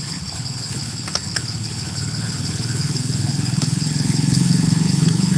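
An engine running, a low hum that grows louder from about halfway through, with a steady high insect buzz above it.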